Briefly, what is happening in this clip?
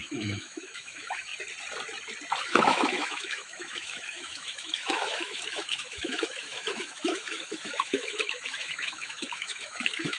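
Shallow river water trickling and splashing.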